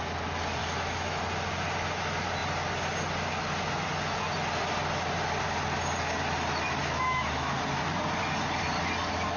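Heavy diesel earthmoving machinery running steadily under load, a constant low engine drone, with a short high squeak a little past seven seconds.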